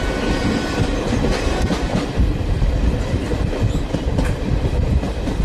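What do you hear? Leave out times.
Passenger train running on the rails, its wheels clattering over the track in a dense, continuous rumble.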